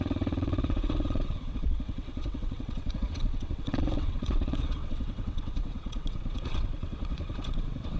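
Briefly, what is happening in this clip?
Single-cylinder four-stroke engine of a Honda Tornado dirt bike bored out to 293 cc, revving in surges under load on a steep climb.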